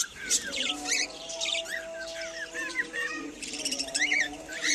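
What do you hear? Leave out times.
Flock of budgerigars chattering.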